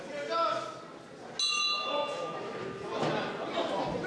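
Boxing ring bell struck once, about one and a half seconds in, ringing out and fading over about a second and a half: the signal to start the round.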